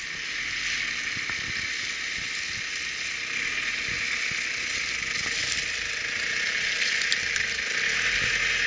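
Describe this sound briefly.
Mitsubishi Outlander SUV creeping off-road across a slope of dry leaf litter, its engine running and tyres crackling over leaves and twigs, with a few sharp snaps. The noise grows steadily louder as it comes close.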